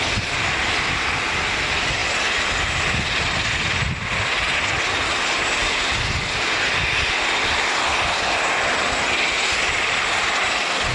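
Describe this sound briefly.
Pratt & Whitney Canada PW150A turboprop engines of a Bombardier DHC8-Q400 running on the ground, a dense steady mix of turbine whine and propeller drone.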